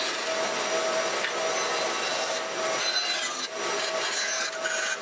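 A bandsaw cutting curves out of a walnut board: the blade runs steadily through the wood, with a faint whine from the running saw.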